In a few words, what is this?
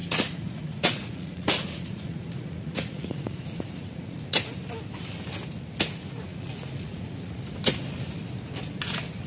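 pandan leaves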